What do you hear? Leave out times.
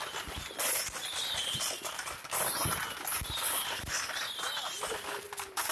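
Consumer fireworks going off all around: a stream of sharp pops and bangs, with several bursts of dense crackling.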